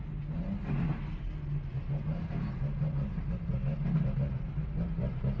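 Heavy dump truck's diesel engine running under load as it drives ahead, a steady low rumble that rises and falls slightly in pitch, heard through the windshield of a following car. The sound cuts off abruptly just before the end.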